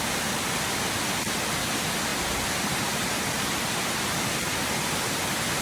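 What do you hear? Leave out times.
Waterfall: a steady rush of falling water, unchanging throughout.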